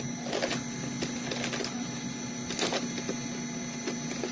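Thin plastic shopping bag being handled and rummaged through, rustling and crinkling in a few short spells.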